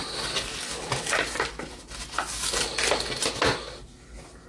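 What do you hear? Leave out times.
A trading-card pack's plastic wrapper crinkling and tearing as it is opened by hand, with irregular sharp crackles.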